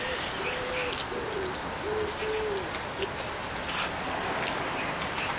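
Five-week-old Bichon Frisé puppy whimpering: about six short, high whines in quick succession over the first three seconds, then it stops.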